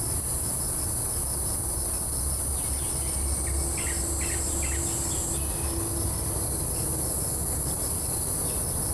組合屋生態池, 埔里鎮桃米里 - Birds singing
Birds singing, Traffic Sound, Ecological pool
Zoom H2n MS+XY
Puli Township, 桃米巷16號, 13 August 2015